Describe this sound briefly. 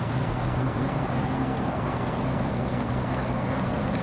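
Johnson V6 outboard motor running steadily at trolling speed, a constant low hum, with water washing past the hull.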